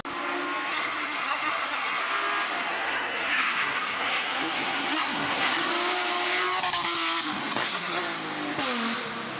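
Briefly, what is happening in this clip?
Hill-climb race car engines revving up and down through corners.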